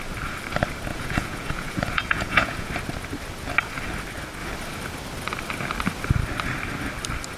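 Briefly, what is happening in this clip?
Footsteps through grass and dry brush, with irregular sharp snaps and crackles of twigs and branches underfoot.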